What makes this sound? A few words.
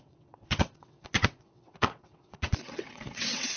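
tap water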